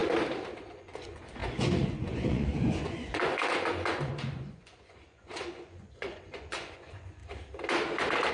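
Corrugated metal roofing sheet clanking and rattling under a hand tool in three bursts, about four seconds apart, each a quick run of sharp metallic clicks.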